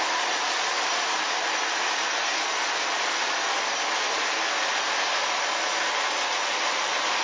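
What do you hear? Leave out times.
Gear-driven automatic wall plastering machine running as it climbs its mast, its motor drive and trowel plate pressing cement mortar onto the wall: a steady, even mechanical noise.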